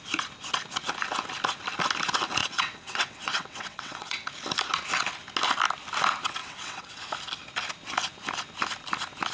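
A plastic spoon stirring Bondo body filler mixed with its hardener in a cut-down plastic cup: irregular scraping and clicking against the cup wall. The sharpest click comes about six seconds in.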